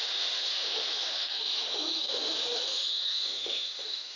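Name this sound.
frying food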